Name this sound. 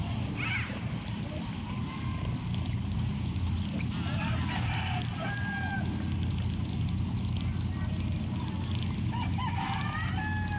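bird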